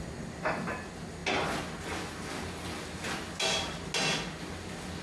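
Kitchen handling clatter: a few sharp clicks and knocks, the two loudest about half a second apart a little after the middle.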